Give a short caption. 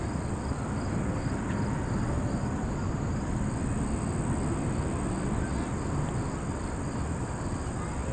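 Insects chirping in the surrounding trees: a rapid, evenly pulsing trill and a steady high buzz that run on without a break, over a low rumble.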